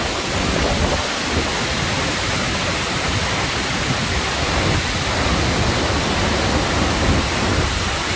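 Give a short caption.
Tall mountain waterfall and the whitewater torrent below it, a steady, loud rush of falling and churning water without a break.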